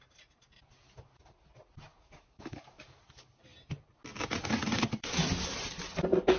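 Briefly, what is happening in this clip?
Parcel unboxing: packing tape pulled off a cardboard box, and cardboard and plastic wrapping rustling and scraping in bursts.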